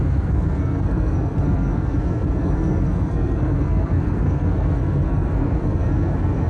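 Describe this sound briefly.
Car driving at steady highway speed, heard from inside the cabin: a low, even rumble of engine and tyres on the road.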